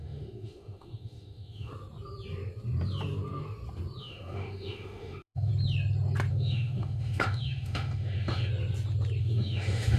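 A bird chirping over and over in short falling notes, about two a second, over a low steady hum, with one sharp knock about seven seconds in.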